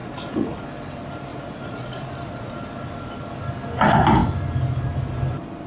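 Cookware clattering on the stove: a quick cluster of sharp knocks about four seconds in, over a faint steady hiss.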